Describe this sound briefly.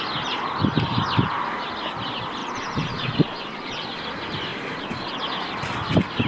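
Many small birds chirping and twittering at once, a dense chorus of short falling calls.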